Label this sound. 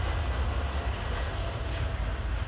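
jet airliner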